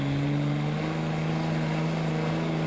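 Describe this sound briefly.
Dodge Ram's Cummins diesel engine under full throttle pulling a weight sled.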